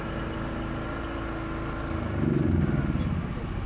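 Engine of a food-safety testing van idling: a steady low rumble with a steady hum over it, swelling louder for a moment about two seconds in.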